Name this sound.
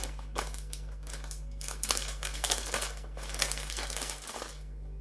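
plastic packet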